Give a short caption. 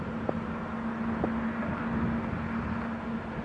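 Distant ALCo WDM-3A diesel locomotive running, a steady low engine hum and rumble, with a few faint ticks over it.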